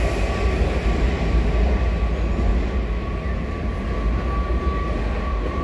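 Low, steady rumble of a Washington Metro train that has just pulled out of the station, running on through the tunnel, with a thin steady whine over it.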